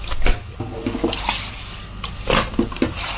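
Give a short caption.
Clear, pale green slime being poured out of a cup, spread, stretched and pressed by hand: irregular sticky clicks, crackles and wet squelches, with a few louder pops.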